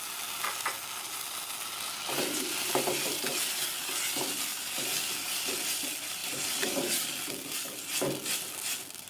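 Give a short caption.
Chopped onion and garlic sizzling in a stainless steel saucepan while a wooden spatula stirs and scrapes them.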